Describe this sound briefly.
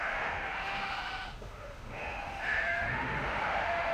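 A flock of ewes bleating, many calls overlapping one another.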